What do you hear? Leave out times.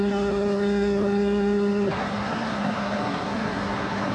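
Truck-mounted crane's engine running steadily while the crane works.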